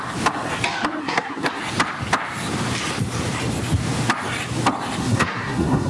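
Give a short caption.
Chalk tapping and scraping on a blackboard while writing.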